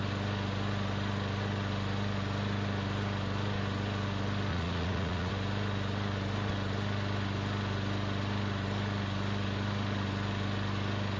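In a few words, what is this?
lawn mower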